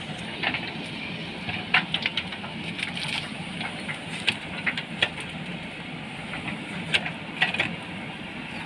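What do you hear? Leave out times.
Two JCB backhoe loaders' diesel engines running steadily under load as their backhoe arms dig out a tree stump, with frequent short sharp clanks and knocks from the working buckets and arms.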